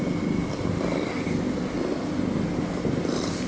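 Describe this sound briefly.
Domestic cat purring steadily, close up.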